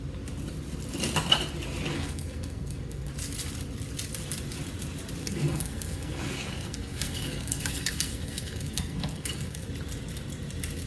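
Soft rustling and scattered light clicks of artificial pine greenery and floral wire being handled and wired onto a grapevine wreath, over a steady low hum.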